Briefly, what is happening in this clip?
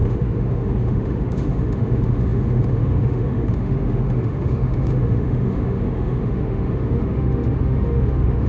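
Car driving: a steady engine and road rumble.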